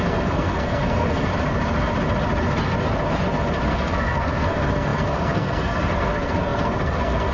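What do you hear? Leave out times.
Metso 130 jaw crusher running under load: a steady, loud mechanical din of the vibrating feeder and crushing, with blasted limestone rattling over the feeder's steel bars and a steady whine running through it.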